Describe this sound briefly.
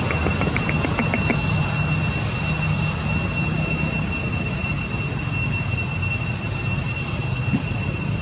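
Steady, high-pitched drone of insects, one unbroken held tone, over a low background rumble.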